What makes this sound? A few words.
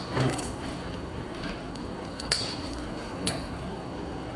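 hand tools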